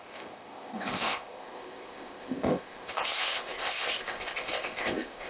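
Small metal pottery tools clinking and rattling against each other in a tray as they are rummaged through. It comes in short bursts, with a sharp click about two and a half seconds in and a busier spell of clatter over the last few seconds.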